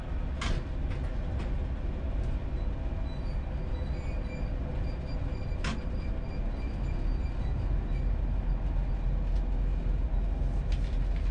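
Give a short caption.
Steady low rumble of a locomotive heard from inside its cab, with a few scattered sharp clicks and knocks.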